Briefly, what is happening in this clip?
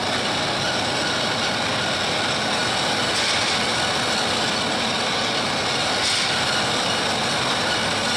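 Spudnik potato piler conveyor running.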